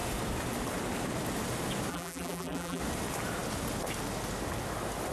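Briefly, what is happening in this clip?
Wind on a camcorder microphone, a steady rushing noise.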